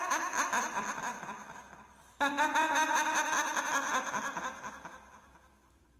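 Kuntilanak ghost laugh effect: a woman's cackling laugh, heard twice, each burst starting loud and fading away over about three seconds.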